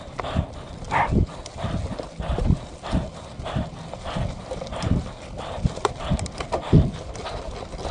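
Mountain bike on a loose dirt trail: a run of dull knocks about twice a second over crunching and rattling, starting abruptly.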